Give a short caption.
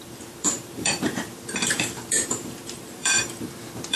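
Metal forks clinking and scraping against ceramic plates during a meal: an irregular run of sharp clinks, a few ringing briefly.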